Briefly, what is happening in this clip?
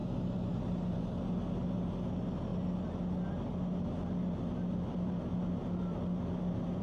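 Steady drone of a Lockheed L-1049 Super Constellation's Wright R-3350 eighteen-cylinder radial engines and propellers in cruise, heard inside the cabin.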